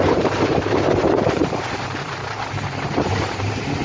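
Speedboat under way: a low steady engine hum under the rush and splash of water along the hull, with wind buffeting the microphone. The water noise is loudest for the first second and a half, then eases.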